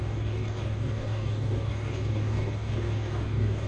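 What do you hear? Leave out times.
Remos GX's Rotax 912 flat-four engine and propeller running at low, taxi power, a steady drone heard from inside the cockpit.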